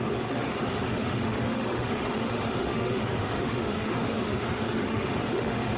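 Car air-conditioning blower fan running steadily, air rushing out of the dashboard vents below the windscreen, with a steady low hum beneath.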